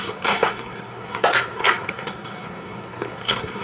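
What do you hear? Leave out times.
A tarot deck being shuffled by hand: irregular snaps and slaps of the cards.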